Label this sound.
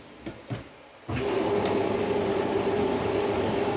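washing machine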